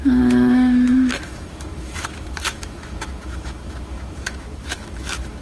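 A woman's voice holds one steady 'hmm' for about a second near the start, then faint scattered rustles and light clicks as paper watercolor sheets are leafed through.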